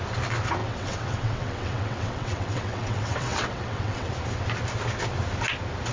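Steady rushing of the Ganga at the Surya Kund falls. Two sharp clicks come about two seconds apart, the second louder.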